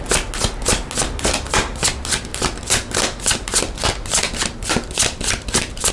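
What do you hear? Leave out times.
A deck of tarot cards being shuffled by hand.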